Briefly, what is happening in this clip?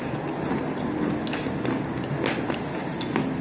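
Close-up chewing of chalk pieces mixed in kaolin clay: scattered small crackles and wet clicks from the mouth, with a few sharper snaps.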